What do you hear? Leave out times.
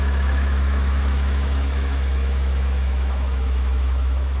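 Porsche 911 GT3's flat-six engine running at a steady low idle as the car creeps away, a deep even drone.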